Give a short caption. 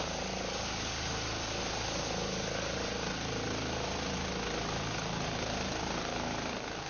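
Eurocopter EC135 twin-turbine rescue helicopter running on the ground and powering up for take-off: a steady high turbine whine that slowly rises in pitch over the rush of the main rotor.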